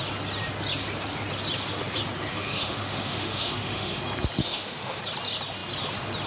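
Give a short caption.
Aquarium room ambience: the steady low hum of electromagnetic aquarium air pumps, with dense high chirping from small birds throughout and a few brief knocks.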